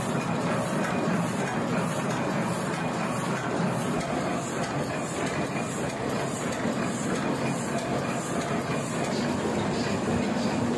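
Sheet-fed offset printing press running, a steady mechanical clatter with an even, quick rhythm as it feeds and prints sticker sheets.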